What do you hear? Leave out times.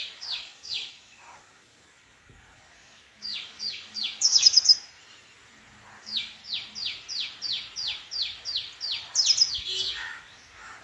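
Sunbird calling.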